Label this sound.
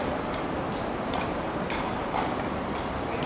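clicking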